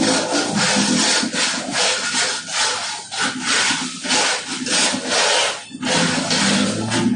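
Rhythmic scraping strokes, about three a second, of a hand tool worked back and forth over a hard surface, with a brief break a little after five and a half seconds in.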